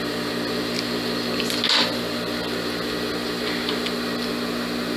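Steady low electrical hum, with one sharp scissors snip about two seconds in as a notch is cut into the curved seam allowance so the fabric can turn cleanly.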